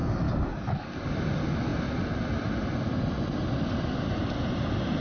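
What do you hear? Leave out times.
Water pouring over a low dam's spillway: a steady rush, with wind on the microphone.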